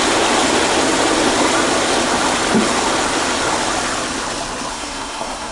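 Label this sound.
toilet flush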